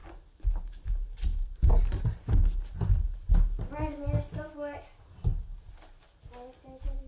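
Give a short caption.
Clusters of thumps from a child moving and landing on a gymnastics floor mat, with short bursts of her wordless vocalizing.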